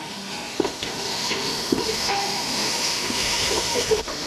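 Chopped mint and coriander leaves sizzling with onions in hot oil in a metal pot, stirred with a wooden spatula that scrapes and knocks against the pot a few times.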